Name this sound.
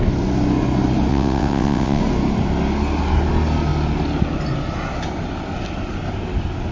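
vehicle engine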